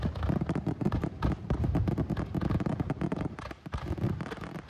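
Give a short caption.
Fireworks display: a rapid, near-continuous barrage of overlapping bangs and crackle.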